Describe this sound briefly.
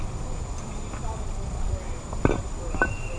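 Street sound heard from a moving bicycle: faint voices of people nearby over a low rumble.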